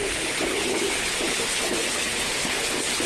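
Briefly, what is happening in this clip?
Heavy rain pouring down steadily in a tropical downpour.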